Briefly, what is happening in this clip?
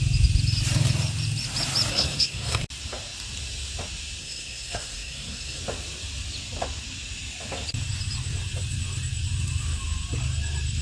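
Rural outdoor ambience: a steady high insect drone with trains of short high chirps from insects or small birds, and scattered knocks and rustles of handling.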